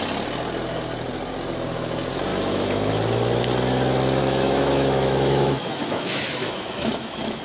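Concrete mixer truck's diesel engine running and rising in pitch as the truck is driven a short way, then cutting off suddenly about six seconds in, followed by a short hiss of air from the brakes.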